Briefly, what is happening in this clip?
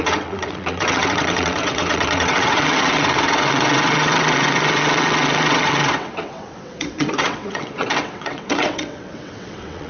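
Hightex 9517UL industrial zigzag sewing machine stitching heavy sailcloth in a three-step zigzag. A few clicks over a low hum come first.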